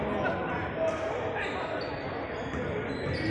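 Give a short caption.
Basketball gym ambience in a large echoing hall: indistinct voices of players and spectators, with a few sharp thuds of a basketball bouncing on the hardwood floor.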